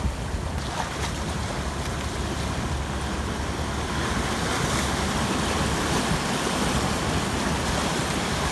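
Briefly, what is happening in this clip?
Sea surf washing and breaking steadily around shoreline rocks, with wind rumbling on the microphone.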